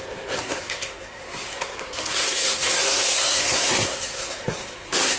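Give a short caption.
Tissue paper rustling and crinkling as a pair of shoes is handled and lifted out of a cardboard shoebox.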